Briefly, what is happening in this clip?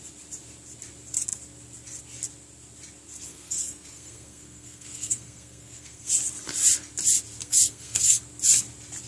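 Mechanical pencil on paper: faint, scattered scratching strokes.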